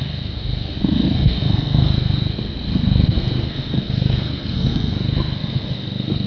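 British Shorthair cat purring close to the microphone: a faint, low rumble that swells and fades in a slow rhythm. A sharp knock sounds right at the start.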